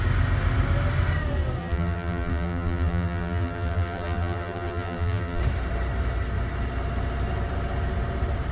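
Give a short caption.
DAF DB250 double-decker bus engine running steadily, with a whine in its sound.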